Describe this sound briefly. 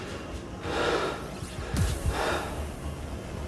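A man's sharp, noisy breaths, four or five forceful inhales and exhales, as he braces and flexes through bodybuilding poses, with a couple of soft low thumps between them.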